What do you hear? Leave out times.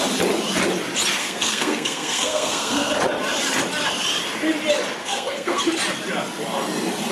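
Radio-controlled monster trucks racing, their motors and tires running under the steady chatter of people in a large hall.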